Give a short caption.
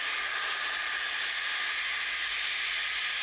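Airbus airliner's jet engines running at taxi power, a steady hissing whine.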